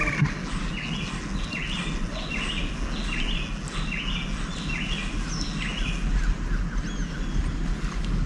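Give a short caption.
Wild birds calling.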